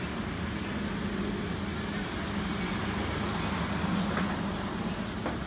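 Steady low engine hum of road traffic with general street noise, and one sharp click just before the end.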